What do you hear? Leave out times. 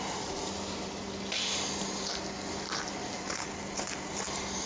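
Knife cutting and hide being peeled away from the meat of a hanging deer carcass during skinning: faint, irregular crackles and snicks.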